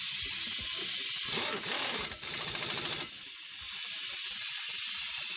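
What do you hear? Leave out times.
Pneumatic impact wrench on the bolts joining a car's front strut to the steering knuckle: compressed air hisses steadily.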